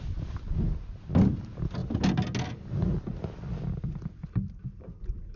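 Knocks and rustling as a crappie is handled and pressed against the side of an aluminum boat to be measured. The loudest clatter comes a bit after half a second in, over a steady low rumble of wind on the microphone.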